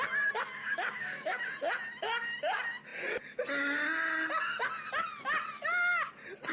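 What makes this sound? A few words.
laughter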